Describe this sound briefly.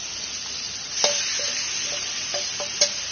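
Marinated mutton and sliced onions going into hot mustard oil in a metal kadai.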